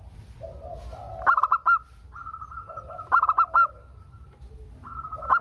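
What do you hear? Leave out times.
Zebra dove (local perkutut) cooing.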